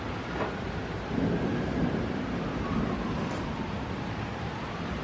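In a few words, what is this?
siren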